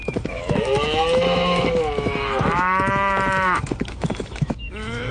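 Two long, drawn-out calls, each a second or more, over a run of sharp clicks.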